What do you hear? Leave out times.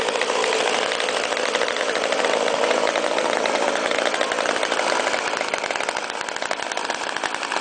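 Small petrol engines of gas-powered RC drag cars running with a continuous buzz.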